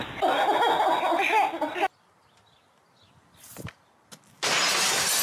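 A voice crying out for about two seconds. About two seconds later a hockey stick snaps a puck with a sharp click, and soon after comes a loud breaking crash with a hiss that fades over a second or so.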